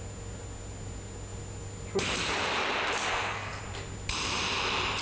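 .22 smallbore target rifles firing on an indoor range: two shots about two seconds apart, each a sharp crack followed by about a second of loud echo, then a couple of small clicks.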